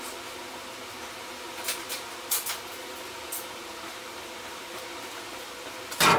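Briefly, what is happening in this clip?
A thin steel repair panel rattling and scraping in bursts as it is pushed and test-fitted by hand into the rusted lower A-pillar, over a steady background hum.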